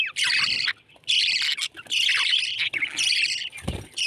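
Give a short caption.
A flock of caged budgerigars chattering and warbling, many short overlapping chirps and squawks at once.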